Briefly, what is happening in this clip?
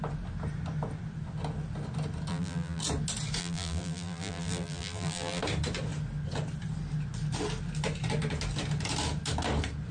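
Irregular small clicks and light clatter of metal model railway track and its small screws being worked loose with a screwdriver and handled, over a steady low hum.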